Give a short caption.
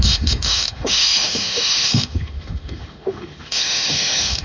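Fishing reel's drag buzzing as a hooked dentex pulls line off.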